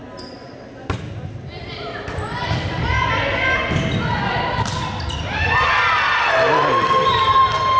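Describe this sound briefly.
Volleyball rally in a large gym: the ball is struck with sharp smacks, among players and spectators calling out.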